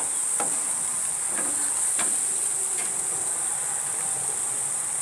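Pork jaw bones sizzling on a gas grill: a steady high hiss, with a few sharp crackles in the first half.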